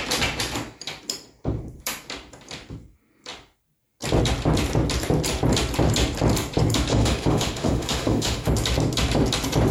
Sound effects > Objects / House appliances
DOORHdwr-Samsung Galaxy Smartphone Doorknob, Rattling Nicholas Judy TDC
doorknob, foley, knob, rattle